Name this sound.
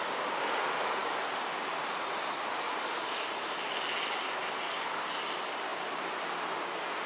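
rushing noise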